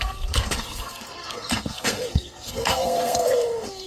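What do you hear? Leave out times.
A pickaxe and a shovel striking and scraping into stony soil.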